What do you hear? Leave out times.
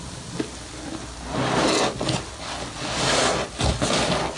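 Soapy sponge squeezed and kneaded by hand in a sink of mouthwash lather: wet squelching and crackling foam that comes in several swells, with a few sharp clicks.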